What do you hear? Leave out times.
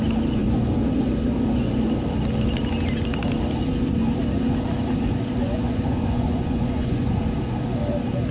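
Insects trilling in the bush, a steady high-pitched drone over a low, even rumble.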